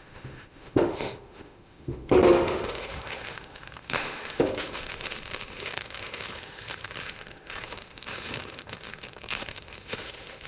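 Rustling and crinkling of hands handling parts, rags or wrapping, with a few sharp knocks; the loudest knock comes a little over two seconds in.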